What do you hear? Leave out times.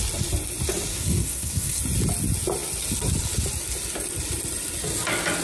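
Asparagus sizzling on a Blackstone flat-top griddle, a steady hiss, with a few sharp clicks and knocks as a spoon taps the food and the griddle.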